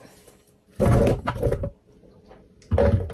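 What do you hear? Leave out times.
Pineapple chunks dropped and pressed into a Ninja blender's plastic jar: a run of irregular thuds and clicks.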